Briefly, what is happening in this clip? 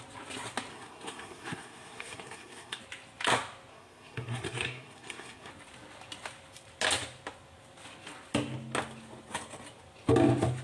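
Dishwashing in a stainless steel sink: a soapy sponge rubbing on plastic containers and spice jars, with scattered clacks and knocks as they are handled and set down in the basin.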